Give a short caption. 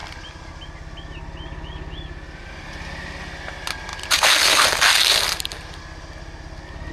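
A big off-road truck tire rolling over and crushing plastic dessert cups and apples: five bursts of crunching and cracking, one a single sharp crack, over a steady low engine rumble.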